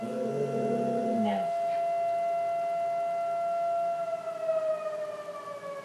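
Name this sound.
siren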